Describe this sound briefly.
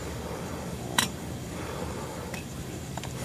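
Two people eating from metal plates and bowls: sharp clicks and clinks of utensils against the dishes, with a few short slurping and chewing noises over a steady low hum.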